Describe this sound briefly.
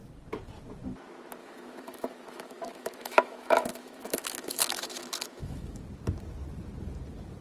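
Blue tape being slit with a utility knife and peeled off a small battery pack.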